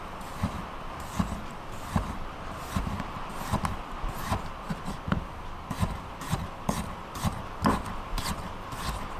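Chef's knife slicing a potato on a wooden chopping board, the blade knocking on the board with each cut at a steady one to two cuts a second. One cut about seven and a half seconds in lands louder than the rest.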